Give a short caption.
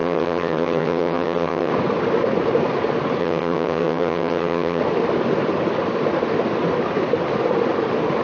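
Small waterfall on a rocky stream: water spilling over a stone ledge and splashing into a shallow pool, a steady rushing.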